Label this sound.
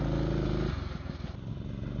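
go-kart engine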